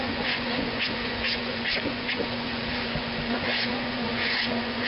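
Felt-tip marker scratching and squeaking on drawing paper in short quick strokes. There are about five in the first couple of seconds, a pause, then a few more near the end, over a faint steady hum.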